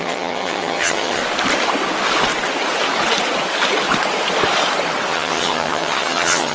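Shallow mountain river running over a pebble bed, a steady rush of water, with footsteps splashing through the shallows.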